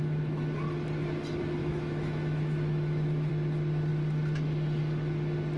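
Cabin noise of a Boeing 737-800 taxiing after landing: its CFM56 engines at idle give a loud, steady drone with a low hum and a second steady tone above it.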